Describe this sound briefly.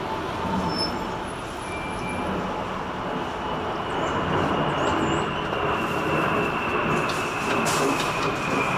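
Twin-engine jet airliner on final approach: a steady rushing jet roar.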